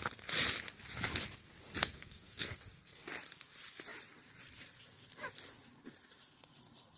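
Footsteps crunching through dry leaf litter and swishing through tall grass and brush, in irregular strokes that are loudest in the first three seconds and grow fainter afterwards.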